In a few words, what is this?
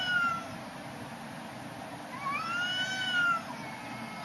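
cat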